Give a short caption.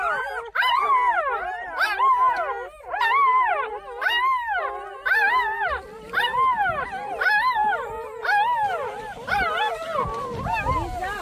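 A litter of young puppies whining and whimpering.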